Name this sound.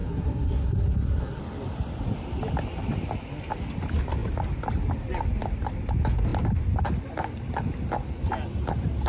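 horse hooves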